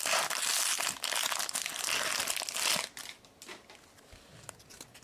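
Foil trading-card pack wrapper crinkling loudly as it is opened, for about three seconds; then it goes quieter, with a few soft clicks as the cards inside are handled.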